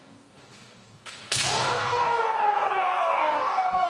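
A sharp crack about a second in, then a kendo fencer's long kiai shout that starts loud about one and a half seconds in and slowly falls in pitch as it is held.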